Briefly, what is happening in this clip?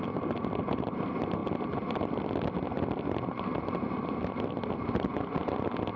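Steady rush of wind and road noise picked up by a camera mounted on a bicycle descending a mountain road, with a constant scatter of small ticks and rattles from the bike and mount.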